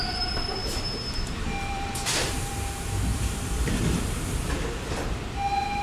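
Inside a Bombardier T-1 subway car standing at a station: a steady low rumble from the car, a sharp clunk about two seconds in and a softer one about four seconds in, with brief high tones.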